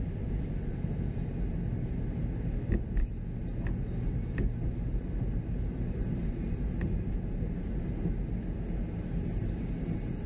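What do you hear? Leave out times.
Steady low rumble of a car's engine and tyres on a paved road, heard from inside the moving car's cabin.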